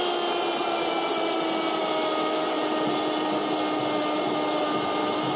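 A football commentator's long goal cry, one "gol" held on a single steady pitch, over the steady roar of a stadium crowd, marking a penalty just scored.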